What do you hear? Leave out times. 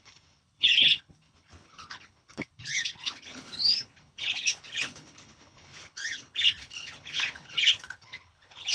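Cockatiels chirping and calling, a scatter of short calls, several of them quick rising whistles, with brief gaps between bursts. Short rustles and knocks occur now and then among the calls.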